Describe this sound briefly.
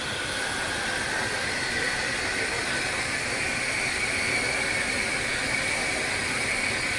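Steam locomotive venting steam.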